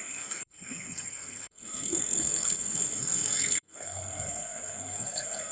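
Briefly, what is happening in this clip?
Insects buzzing with a steady, high-pitched drone, broken off by several short silences.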